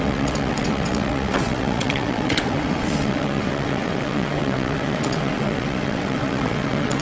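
Scattered taps on a computer keyboard, a few keys at a time with pauses between, over a steady low hum.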